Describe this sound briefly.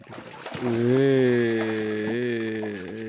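Catfish splashing at the water's surface at the edge of a pool.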